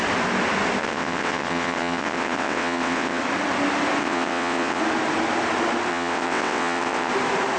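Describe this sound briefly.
Montreal metro rubber-tyred train running along the platform and speeding up, its motors giving a whine that rises slowly in pitch over a loud, steady rushing rumble.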